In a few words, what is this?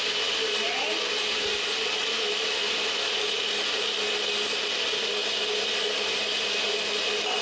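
blender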